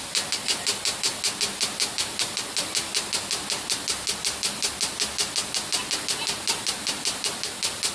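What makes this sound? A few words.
pen tapping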